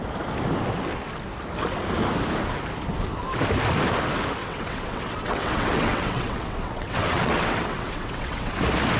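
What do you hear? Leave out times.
Waves washing on the beach and wind buffeting the microphone.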